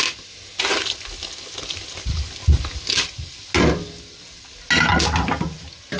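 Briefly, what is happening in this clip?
A few knocks and clinks of cookware.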